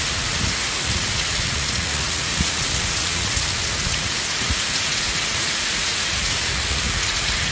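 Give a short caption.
Torrential rain pouring in a severe thunderstorm with violent, gusting wind, a low rumble swelling and fading underneath. A few brief sharp knocks stand out.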